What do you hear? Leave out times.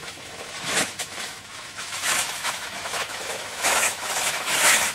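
Clear PVC dress rustling and crinkling as it is handled and moved, in a series of irregular short swishes.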